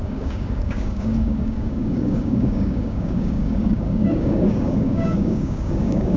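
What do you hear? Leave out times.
Trenord TAF double-deck electric multiple unit running at speed, heard from inside the carriage: a steady rumble of wheels on the rails.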